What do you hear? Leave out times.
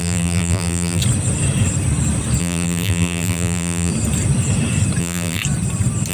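Hands picking at grilled fish and rice on a banana leaf: scattered small clicks and leaf rustles over a steady low rumble and a steady high hiss.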